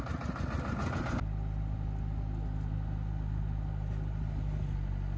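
A công nông three-wheeled dump truck's diesel engine running noisily with a rapid beat as its bed is tipped. About a second in this gives way abruptly to the steady, low hum of a Doosan DX55 wheeled excavator's diesel engine running while it loads soil.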